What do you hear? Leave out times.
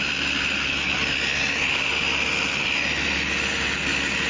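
Small electric motor and gearing of a homemade toy tractor running steadily with a high whine that wavers in pitch as it pulls a suhaga leveller through loose soil.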